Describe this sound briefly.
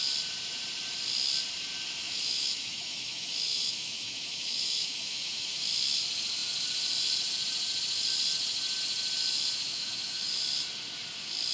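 Swamp cicada (Neotibicen tibicen) calling: a loud, high, buzzing drone.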